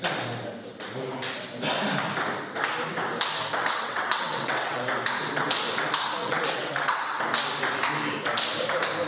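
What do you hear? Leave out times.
Table tennis ball clicking off rubber paddles and the table in quick, regular hits: a rally.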